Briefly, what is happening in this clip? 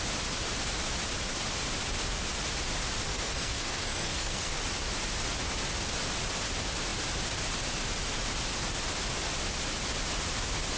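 Steady white noise: an even, unchanging hiss that is brightest in the high end.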